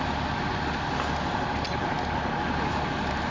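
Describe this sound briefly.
Soundtrack of an insurgent mortar team's own handheld video played back through speakers.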